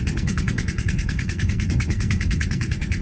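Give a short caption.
Wind buffeting the microphone: a steady low rumble that flutters unevenly, with a fainter hiss above it.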